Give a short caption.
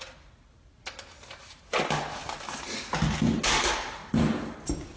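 Handling noise from gloved hands working at furnace wiring.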